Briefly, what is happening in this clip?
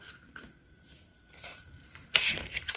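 Hands handling a smartphone's cardboard box, lid and paper inserts, making short, irregular bursts of paper and cardboard noise with quiet gaps between them.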